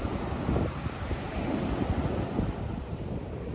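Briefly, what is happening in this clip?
Wind buffeting the microphone in gusts over the steady wash of ocean surf breaking on a beach.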